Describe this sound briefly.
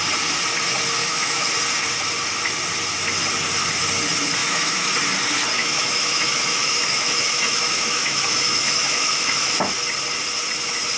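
Large belt-driven band saw running steadily while its blade rips lengthwise through a thick hardwood plank, a loud, even hiss over a steady hum.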